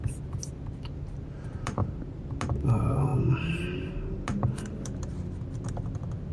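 Irregular sharp clicks of typing, scattered a second or so apart, over a low steady hum.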